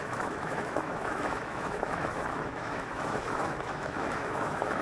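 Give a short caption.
Steady rushing noise of riding an electric mountain bike: wind buffeting the camera microphone over tyres rolling on a gravel road, at an even level throughout.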